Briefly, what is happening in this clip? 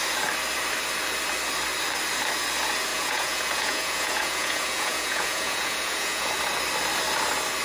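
Electric hand mixer running steadily, its beaters whipping instant coffee, sugar and hot water into foam, with light ticks and scrapes of the beaters against the bowl.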